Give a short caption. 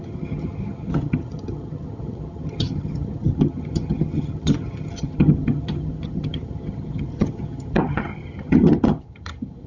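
Makita cordless drill turning a hole saw through a wooden shed floor. The motor whines under load.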